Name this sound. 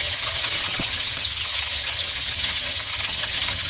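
frying onions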